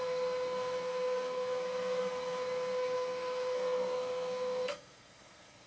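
Desktop printer running: a steady motor whine that stops abruptly with a click about four and a half seconds in.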